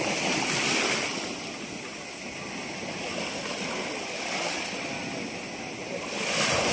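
Sea water sloshing and splashing, with louder surges about half a second in and again near the end.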